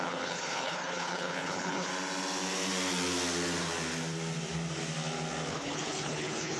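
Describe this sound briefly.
Four speedway motorcycles racing around the oval, their 500 cc single-cylinder engines droning and rising and falling in pitch through the bends.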